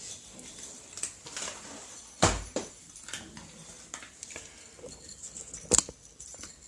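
Two cats eating small dry kibble from bowls, with scattered soft crunching and clicking. Two louder knocks stand out, one about two and a half seconds in with a dull thud, the other about six seconds in.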